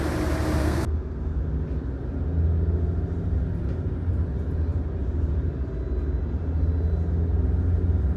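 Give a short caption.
Pilot launch's engines running in a steady low rumble, heard from inside the wheelhouse, swelling and easing at times as the boat manoeuvres alongside a ship.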